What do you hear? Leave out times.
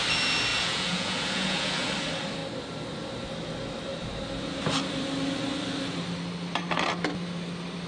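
Workshop handling sounds: metal fixture parts and clamp jaws clicking and clunking as they are set and fastened, over a steady machine hum, with several abrupt cuts.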